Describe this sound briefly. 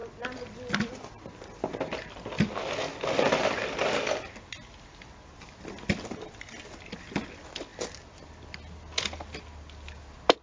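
Plastic water bottle being flipped and landing on grass again and again: a string of sharp knocks at irregular intervals.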